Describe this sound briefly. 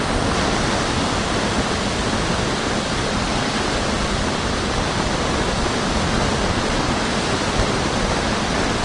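Steady, loud rush of wind buffeting the microphone of a small camera carried aloft in flight, an even hiss with no distinct tone or beat.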